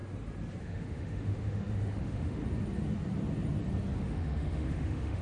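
Steady low rumble of an airliner parked at the gate, heard from the jet bridge while boarding, with a faint high whine over it; it grows slightly louder toward the aircraft door.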